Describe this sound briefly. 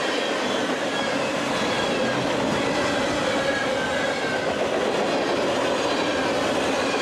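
Freight cars of a long mixed train rolling past at close range: steady, loud wheel-on-rail noise.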